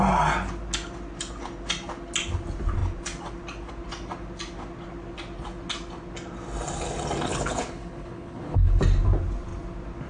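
Mukbang eating sounds over a bowl of jjamppong (spicy seafood noodle soup): a loud open-mouthed exhale fading at the very start, scattered clicks of chopsticks and bowl, slurping of broth from the tipped bowl about seven seconds in, then the bowl set down on the table with a thump about nine seconds in.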